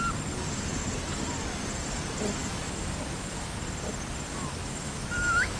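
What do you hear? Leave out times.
Outdoor ambience.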